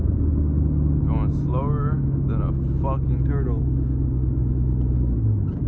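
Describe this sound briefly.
Nissan 370Z's 3.7-litre V6 with a modified exhaust, heard from inside the cabin, droning steadily while cruising.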